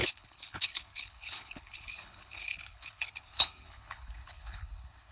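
A thin metal rod scraping and picking packed dirt out of the plug recess on an excavator's track final drive hub. It makes a run of light, uneven scratches and ticks, with one sharp metallic click about three and a half seconds in.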